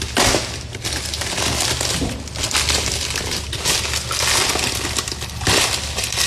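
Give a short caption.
A plastic bag being handled and crumpled close to the microphone: continuous crinkling and rustling with occasional sharper crackles.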